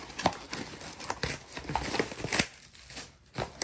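Packaging crinkling and rustling as a parcel is handled and opened by hand, with irregular sharp crackles and a short quieter lull a little past the middle.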